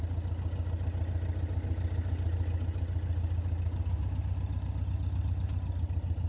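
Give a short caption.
Air-cooled flat-four engine of a Volkswagen T1 bus idling steadily, with the air conditioning running.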